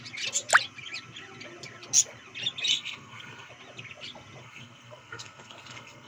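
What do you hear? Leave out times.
A small flock of budgerigars chirping and chattering.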